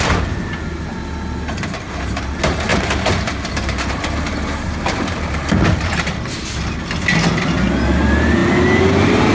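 Natural-gas automated side-loader garbage truck emptying a cart. The cart knocks at the top of the arm's lift as it dumps, there are more knocks as the arm lowers, and the cart is set down with a bang about five and a half seconds in. Near the end the engine rises in a whine as the truck pulls away.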